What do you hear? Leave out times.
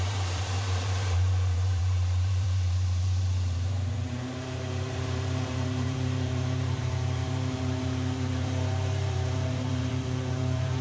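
OV-10 Bronco's Garrett T76 turboprop engine running on the ground with its cowling open.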